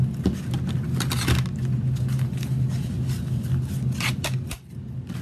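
Scattered clicks and light scrapes of paper and craft tools being handled, over a steady low hum.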